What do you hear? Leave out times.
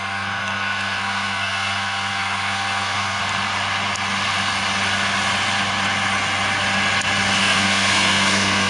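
John Deere 6145R tractor's six-cylinder diesel engine running steadily under load while its rear-mounted Kuhn FC 284 D disc mower conditioner spins and cuts grass. A steady engine hum sits under a hissing whir, and the whole sound grows steadily louder as the tractor approaches.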